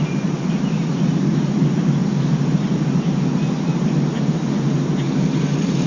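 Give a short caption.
Steady low wind rumble on the microphone.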